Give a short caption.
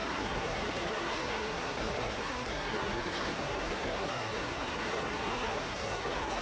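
KiHa 40 diesel railcar running away along the track.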